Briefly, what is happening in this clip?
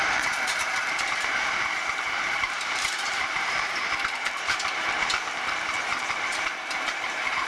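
Hegenscheid 105 underfloor wheelset lathe running, its tool turning a railway wheel.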